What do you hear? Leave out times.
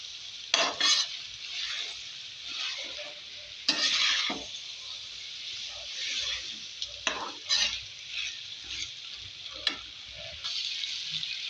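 Boiled fusilli pasta and masala frying in a metal kadhai: a steady sizzle, with scrapes and knocks of a metal spatula against the pan at irregular intervals as it is stirred.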